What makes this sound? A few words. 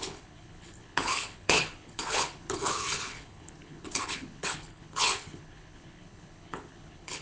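spoon in pan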